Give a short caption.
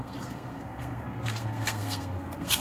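Hands working pieces of raw hen in wet seasoning in a plastic bowl: scattered wet squishes with a few light knocks.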